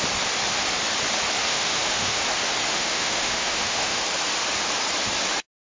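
Steady rushing hiss of a nearby waterfall, cutting off abruptly near the end.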